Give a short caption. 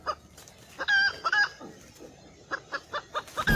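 Red junglefowl (labuyo) roosters clucking and giving short calls.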